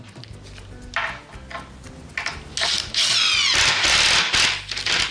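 Cordless Makita driver with a no. 3 Allen bit driving Allen-head screws into a cabinet carcass. It runs in several short bursts, spinning up with a rising whine about three seconds in, then running hard for a second or so before a few more short bursts.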